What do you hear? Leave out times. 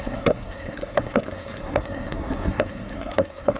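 Muffled underwater sound heard through a submerged camera.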